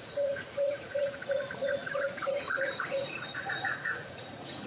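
Steady high-pitched insect drone, with a bird repeating one short note about three times a second for the first three seconds and other birds chirping.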